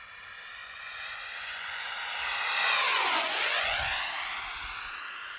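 Electric ducted-fan whine of a 90 mm, 12S-powered RC F-18 model jet making a fly-by pass: it grows louder, peaks about halfway through with a sharp drop in pitch as it passes, then fades.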